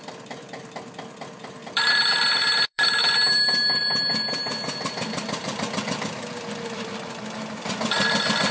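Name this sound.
telephone bell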